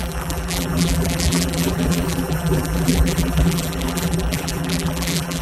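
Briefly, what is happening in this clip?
Steady rain with rolls of thunder over it.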